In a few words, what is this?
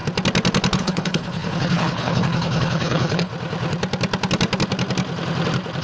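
diesel engine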